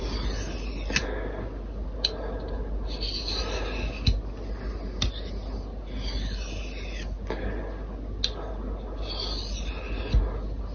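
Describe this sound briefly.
Fallkniven F1's VG10 steel blade drawn along a white Triangle hone held in the hand.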